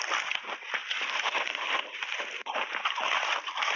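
Crushed milk-powder ice crunching and crackling as a metal spoon and a gloved hand dig and scoop through it in a steel bowl, a dense run of small rapid crunches.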